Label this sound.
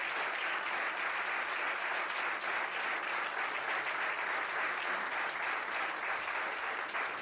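audience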